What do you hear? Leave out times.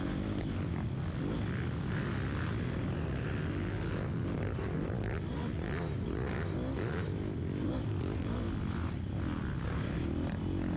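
Pit bike's small single-cylinder four-stroke engine at race pace.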